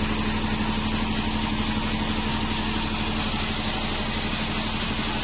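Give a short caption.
Bandsaw mill running steadily with a constant hum, its blade sawing lengthwise through a beam of bayur wood.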